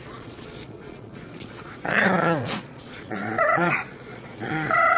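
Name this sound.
dog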